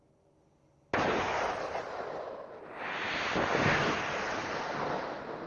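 Detonating cord and detonator going off with a sudden bang about a second in, igniting a GasGun propellant charge confined in a perforated canister. The charge then burns with a loud rushing blast that swells for about two and a half seconds and slowly dies away, the sign of the propellant's progressive burn building up pressure.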